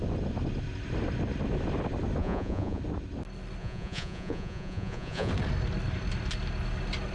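A sailing yacht's inboard engine running steadily under way, with heavy wind noise on the microphone in the first half. After a cut about halfway through, the wind eases and a few sharp knocks or clicks sound over the engine.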